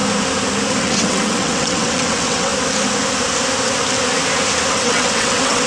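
A swarm of honeybees buzzing in a steady, continuous hum as it flies around and moves into wooden hive boxes. A short click sounds at the very start.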